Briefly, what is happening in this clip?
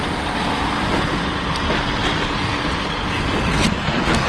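Steady wind rumbling on the microphone.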